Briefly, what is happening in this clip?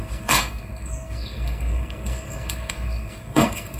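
A metal spoon knocking against a glass baking dish while spooning meat filling into eggplant halves.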